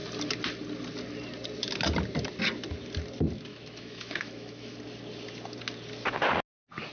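Steady low hum of a running freezer with its door open, with light clicks and knocks scattered over it and one louder knock about three seconds in. The hum cuts off shortly before the end.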